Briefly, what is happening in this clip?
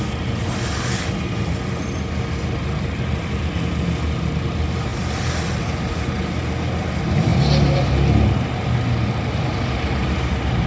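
City bus running along, heard from inside: a steady low engine and road rumble with a faint constant hum.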